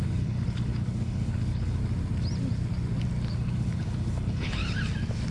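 Boat engine idling: a steady low rumble.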